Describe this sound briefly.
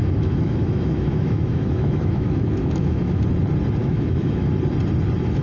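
Steady low rumble inside the cabin of a Boeing 787-8 Dreamliner on final approach, the engine and airflow noise heard from a window seat over the wing.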